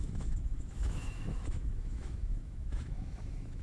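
Wind buffeting the microphone outdoors in snow country: a low, uneven rumble with a light hiss above it.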